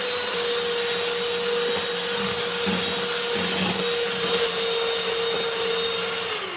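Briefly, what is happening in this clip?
A few light knocks.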